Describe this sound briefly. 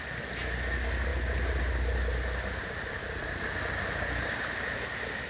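Sportfishing boat's engines running with propeller wash churning at the stern: a low rumble that swells and eases under a steady rush of water.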